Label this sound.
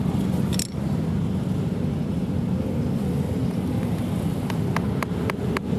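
nails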